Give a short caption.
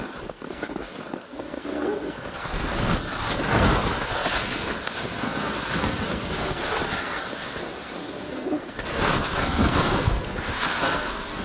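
Skis scraping and carving over packed, bumpy snow, surging louder with each turn, with wind rushing over the microphone.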